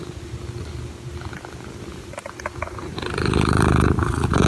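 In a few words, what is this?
cat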